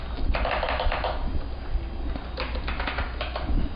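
Quick runs of key taps, one about half a second in and another in the second half, as a calculation is keyed in; a low steady hum runs underneath.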